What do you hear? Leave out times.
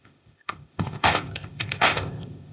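Computer keyboard keystrokes.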